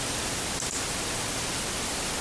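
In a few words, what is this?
computer mouse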